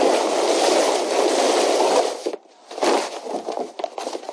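Studio audience laughter: loud for about two and a half seconds, a brief break, then weaker laughter.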